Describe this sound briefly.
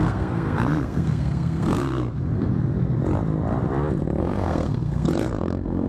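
Motocross bikes racing round a dirt track, their engines revving up and down over and over as riders work the throttle and shift gears.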